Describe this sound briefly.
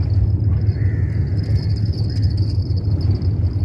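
High-pitched insect chirring that swells and fades in long stretches, over a steady low rumble.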